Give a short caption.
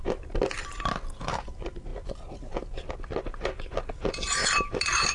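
Close-miked eating of frosted vanilla loaf cake.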